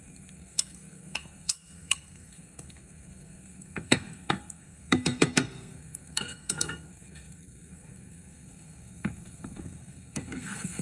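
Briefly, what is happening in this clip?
Green onion crepe batter frying in a nonstick pan with a steady sizzle, while a metal spatula scrapes and taps against the pan in short clusters, loosening and flipping the crepe.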